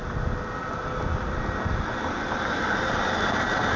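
Wind buffeting the camera's microphone in an uneven low rumble, under a steady background noise that slowly grows louder.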